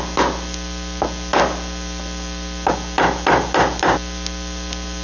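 Hammer tapping a wood chisel about eleven times in quick runs, cutting out the strike plate mortise in a wooden door jamb, with a steady mains hum underneath.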